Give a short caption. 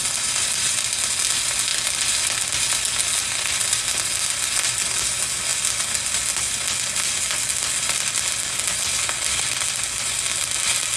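A few light clicks.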